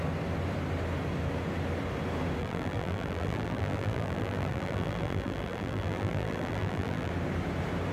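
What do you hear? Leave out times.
Centrifugal cargo oil pump and its drive shaft running steadily after a mechanical seal change: a loud, even machinery hum with no knocks or changes in speed.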